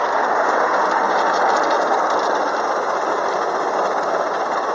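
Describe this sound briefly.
Automatic car wash working over the car, heard from inside the cabin: a steady rushing of water and wash equipment against the body and windows, with faint rattling, slowly fading.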